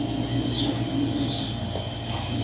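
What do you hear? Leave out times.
A plastic piping bag being squeezed and handled to pipe cream, with a few light clicks and crinkles, over a steady low hum and faint high chirping in the background.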